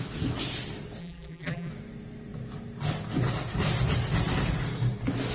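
A knife slitting the packing tape on a cardboard box: a rough, scraping rasp in short strokes, loudest in the last few seconds, after a quieter rustle of the box being handled on the wooden table.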